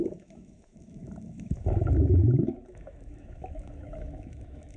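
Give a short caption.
Muffled underwater noise from a diver's action camera: low water rushing and irregular dull thumps as the freediver moves and kicks.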